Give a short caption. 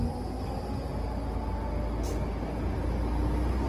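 A heavy city vehicle running close by in street traffic.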